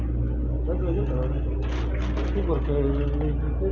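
Low background voices in a billiards hall over a steady low hum, with a faint click or two.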